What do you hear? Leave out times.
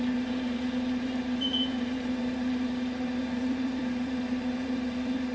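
Data General MV/3200 minicomputer running with a steady low hum while AOS/VS II boots, with a few short high beeps.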